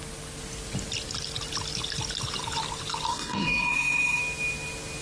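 Calvados poured into a brandy snifter, a faint gurgle and splash of spirit for about two and a half seconds, then a single clink with the glass ringing clearly and fading over about a second and a half.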